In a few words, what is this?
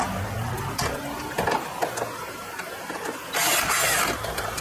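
cordless drill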